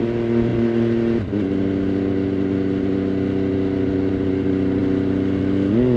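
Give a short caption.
MV Agusta Dragster 800 RR three-cylinder engine through a Fresco Trio Corse exhaust with dB-killer, running at a steady cruising speed.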